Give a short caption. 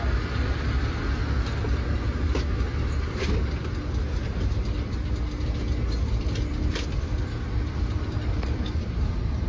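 Fire engine driving along, heard from inside its crew cab: a steady low rumble of engine and road noise.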